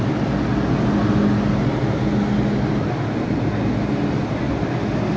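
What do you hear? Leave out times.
Steady hum and rumble of an MTR M-Train standing at the platform, with a low drone that fades in and out.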